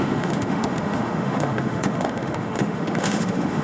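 Steady engine and tyre noise heard inside a car's cabin in slow highway traffic, with a few sharp clicks about two, three and three and a half seconds in.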